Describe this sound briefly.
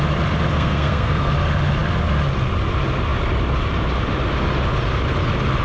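Suzuki FZ50 moped's 49 cc two-stroke single-cylinder engine running steadily while riding along a dirt road, its note shifting slightly a few times, mixed with wind and road noise.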